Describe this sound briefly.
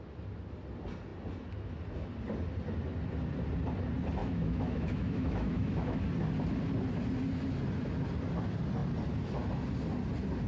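EP07 electric locomotive and its train of passenger coaches rolling past as they arrive at the platform.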